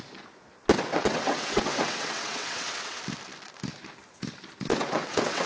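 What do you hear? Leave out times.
A 40-shot palm-effect firework cake (Whispering Palms barrage) firing.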